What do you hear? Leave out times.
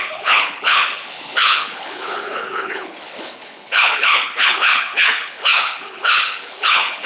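Miniature pinscher puppy barking at a remote-control toy truck.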